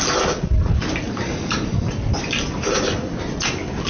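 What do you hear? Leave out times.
Wet eating sounds of pakhala bhata, rice soaked in water, being mashed by hand in steel bowls and sipped from the bowl. Irregular squelches, slurps and mouth smacks.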